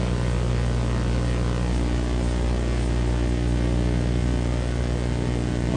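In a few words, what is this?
mains hum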